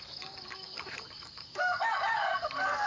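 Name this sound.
rooster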